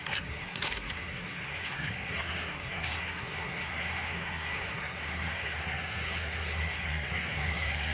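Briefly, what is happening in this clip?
ALLTRACK tracked carrier's engine running steadily as it crawls over snowy ground, with track noise.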